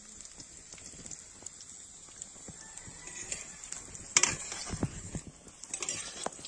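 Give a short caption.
Cauliflower florets frying in oil in an aluminium kadai with a faint steady sizzle. A metal slotted ladle scrapes and clicks against the pan and plate.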